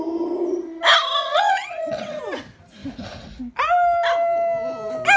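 Dogs howling: a bulldog gives a gliding howl, then a French bulldog holds a long, slowly falling howl with a quick upward yelp partway through.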